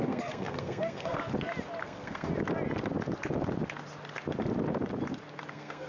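Voices talking and calling out, too unclear to make out words, with a few short sharp clicks among them.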